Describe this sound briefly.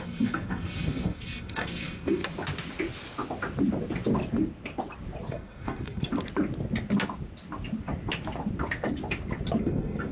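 Fishing pliers and lure hooks clicking and knocking irregularly as a lure is worked free from a fish in a landing net, over a low wash of water lapping against the boat.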